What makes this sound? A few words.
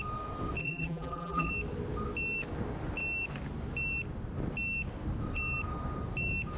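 drone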